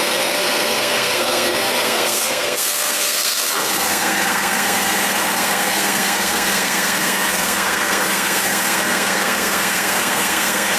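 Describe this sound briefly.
Modified Harbor Freight dry blast cabinet in use with compressed air: a loud, steady rushing hiss of air and blasting media.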